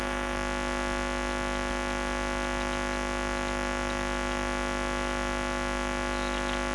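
Steady electrical hum made of many even tones, mains hum picked up by the recording chain, unchanging throughout.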